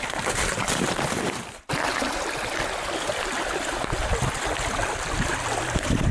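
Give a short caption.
Snowmelt stream rushing and trickling between ice, with splashes as rubber boots wade through it in the first part.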